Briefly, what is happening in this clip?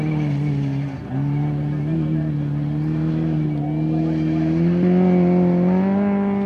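Off-road racing buggy engine revving hard along a dirt course.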